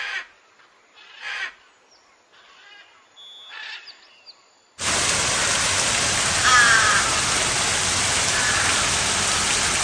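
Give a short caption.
Small waterfall rushing steadily.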